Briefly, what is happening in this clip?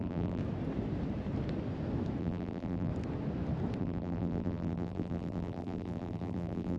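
Steady low rumble of wind buffeting the microphone, with a few faint clicks.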